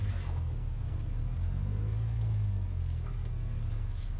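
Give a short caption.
Engine of a lifted off-road pickup working at low speed as it crawls over a log.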